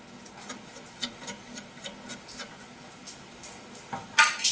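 Light, irregular clicking as a brass gas-hose fitting is threaded by hand onto a TIG welder's gas inlet. About four seconds in comes a louder metallic clatter as an adjustable wrench is picked up from among the tools on the bench.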